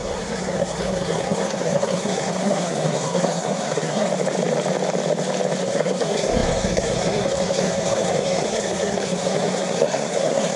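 Breaded fish fillets deep-frying in a pan of hot oil, the oil sizzling and bubbling steadily with a dense crackle.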